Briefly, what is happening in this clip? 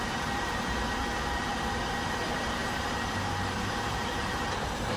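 Metal lathe running with its chuck spinning: a steady machine hum with a faint high whine.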